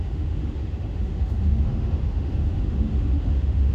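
Dubai Metro train: a steady low rumble, growing slightly louder after about a second.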